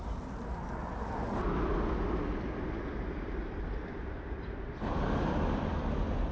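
Road traffic noise and wind noise on the microphone while cycling along a city street. The noise changes suddenly about one and a half seconds in and again about four and a half seconds in.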